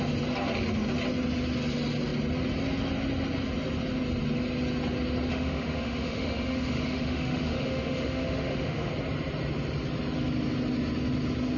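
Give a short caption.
Caterpillar hydraulic excavator's diesel engine running steadily while digging and loading soil into a dump truck, its pitch sagging and recovering several times as the hydraulics take load.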